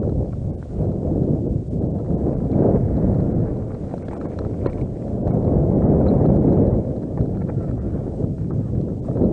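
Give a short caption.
Downhill mountain bike ridden fast over a dry, rocky dirt trail: tyre rumble and the rattle of the bike, with frequent sharp knocks over rocks, under wind buffeting the camera microphone.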